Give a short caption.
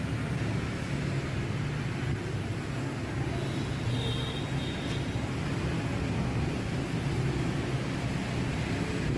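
Steady low rumble and hum of mixed engine noise, like road traffic.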